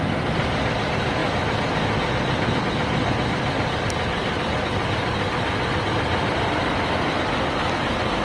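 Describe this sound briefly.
Heavy truck engines running steadily.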